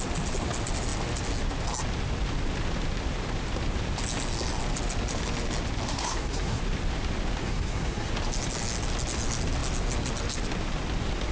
Kazitiškis, Lithuania, in the car in the rain
trapped in the car with lonely fly..rain and forest outside